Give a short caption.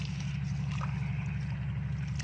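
Hands and feet sloshing and splashing in shallow muddy water.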